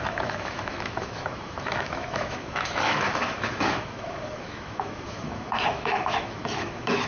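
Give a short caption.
Metal spoon stirring and scraping batter in a ceramic bowl, clinking against the bowl in quick runs with short pauses between.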